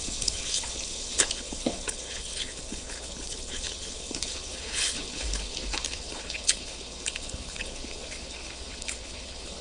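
A person chewing mouthfuls of orange chicken and rice. A fork clicks lightly on the plate now and then.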